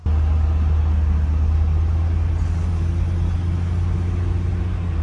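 Road and engine noise inside a moving vehicle's cabin at road speed: a loud, steady low drone with a faint hum above it. It starts abruptly just after the start, and the deepest part of the drone eases off shortly before the end.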